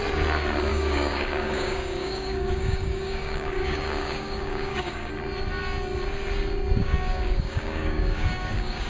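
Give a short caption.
Compass 6HV electric RC helicopter in flight: a steady whine of the motor and rotor blades, with higher sweeps that rise and fall as it manoeuvres.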